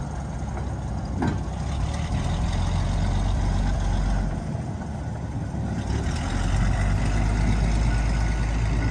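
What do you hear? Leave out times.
A Brill interurban rail car moving a coupled Whitcomb diesel switcher along the track.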